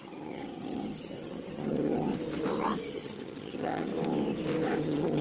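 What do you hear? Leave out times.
A big cat growling.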